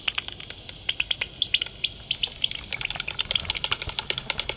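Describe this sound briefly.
Bats' echolocation calls made audible through a bat detector.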